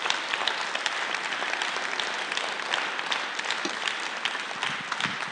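Audience applauding: a dense patter of many hands clapping that thins out near the end.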